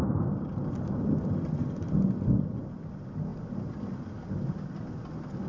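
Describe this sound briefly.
Thunder rolling during a thunderstorm with rain.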